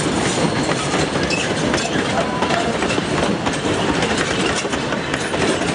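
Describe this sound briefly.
Queensland Railways C17 steam locomotive 967, its tender and a train of wooden passenger carriages rolling past close by. The wheels clack steadily over the rail joints.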